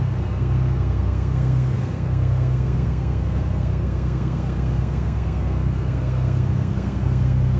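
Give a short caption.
A boat's engine running with a steady low drone.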